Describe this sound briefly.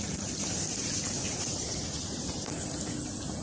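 Outdoor fountain water jets splashing into a stone basin, a steady hiss of falling water that grows gradually fainter.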